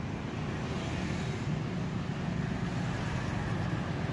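Steady road traffic noise: a continuous rumble of vehicles passing on a main road.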